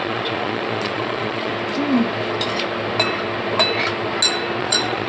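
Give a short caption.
Metal spoon clinking against a soup bowl while eating.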